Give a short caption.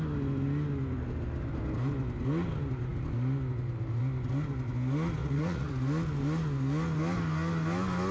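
Snowmobile engine running under the rider's throttle on a snowy trail, its pitch wavering up and down as speed changes.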